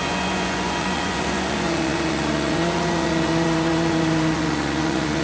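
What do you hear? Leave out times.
Old wheel loader's diesel engine throttled up as the machine turns and drives, its pitch holding with small dips and rises.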